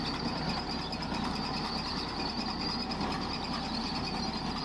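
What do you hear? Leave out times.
Bengal gram (chickpea) reaper-harvester running steadily: engine and cutting mechanism at work, with a steady high-pitched whine over the running noise.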